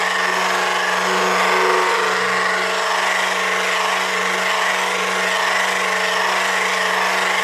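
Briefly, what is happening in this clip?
Electric drill with a spiral mixing paddle running steadily in thick soap batter of oil, lye and aloe vera.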